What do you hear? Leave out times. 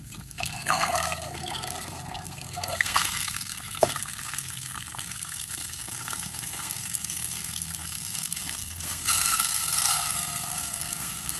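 Scattered knocks and clatter of handling things.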